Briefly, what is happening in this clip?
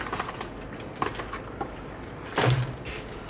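Trading-card packs and their cardboard box being handled: packs rustle and click as they are pulled from the box and stacked on the table.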